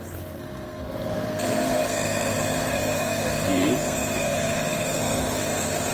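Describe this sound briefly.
NS Inalar Compact piston air-compressor nebulizer running with a steady mechanical hum.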